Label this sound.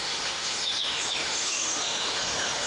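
wind chime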